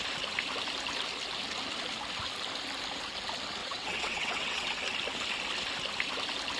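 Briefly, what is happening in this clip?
Steady rush of a shallow stream of running water.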